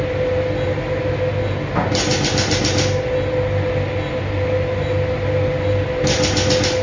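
Intracorporeal lithotripter breaking up a urinary stone: two bursts of rapid, evenly repeated clicks about a second long each, some four seconds apart, over a steady hum of endoscopy equipment.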